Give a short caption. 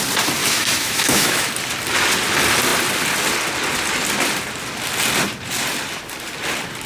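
Clear plastic wrap crinkling and rustling in uneven stretches as it is pulled and bunched off a mattress, with a few sharp crackles.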